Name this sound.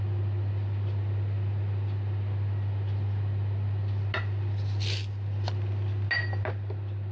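kitchen utensils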